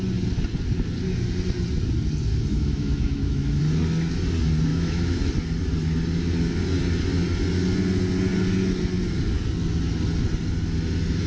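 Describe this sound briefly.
Snowmobile engine running at a steady pace under way, heard from on board, its pitch rising and falling a little.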